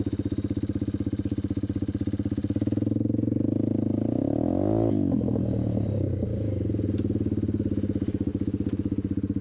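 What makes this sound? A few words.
off-road vehicle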